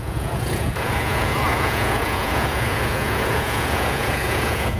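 Vehicle engines running steadily among a crowd, with people's voices mixed in.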